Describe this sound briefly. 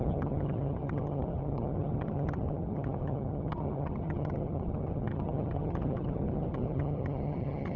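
Muddy floodwater pouring over a weir and churning through a flooded pool: a steady, loud rush of turbulent water.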